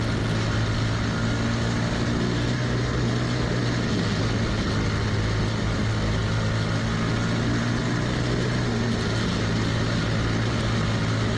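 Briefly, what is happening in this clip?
Single-cylinder four-stroke Briggs & Stratton Animal kart engine running at a steady speed, heard from onboard the kart, its pitch holding level with no revving.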